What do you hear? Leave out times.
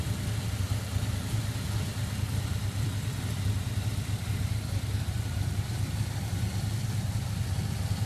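Rat rod truck's engine idling steadily.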